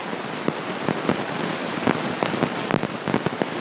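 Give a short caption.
Stylus tapping and scraping on an iPad's glass screen while drawing, with sharp taps at irregular intervals over a steady hiss.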